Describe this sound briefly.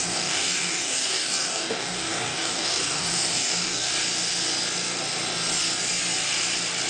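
Machine sheep-shearing handpiece buzzing steadily as it cuts through the fleece.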